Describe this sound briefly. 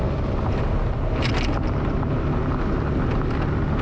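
A motor vehicle driving steadily along a gravel road, its engine running at an even pitch under wind noise on the microphone. A few short clicks from loose stones are mixed in.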